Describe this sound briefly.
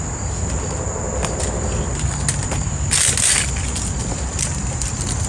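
Insects trill steadily at a high pitch throughout.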